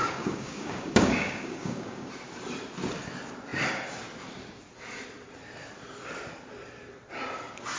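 Grappling on foam mats: bodies shifting and scuffing, with bursts of heavy breathing and a sharp thump about half a second in.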